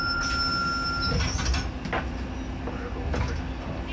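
Inside a city bus: the steady low rumble of the engine and cabin, with a few short rattles or knocks about one and a half to two seconds in. A faint thin steady tone stops about one and a half seconds in.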